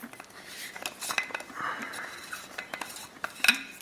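Black plastic cap being unscrewed from a stainless steel Klean Kanteen Classic water bottle: threads scraping against the steel mouth, with small clicks and clinks and a sharper click near the end.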